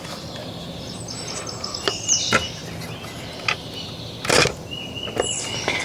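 A sharp knock about four and a half seconds in, with a few fainter clicks before it, over a quiet outdoor background.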